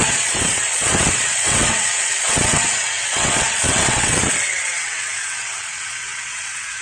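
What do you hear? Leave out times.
Maktec MT580 circular saw's brushed motor running at full speed with an irregular crackling rattle, like something catching, while it sparks heavily at the commutator. A sparking and rattling like this is typical of a chipped or broken commutator on the armature.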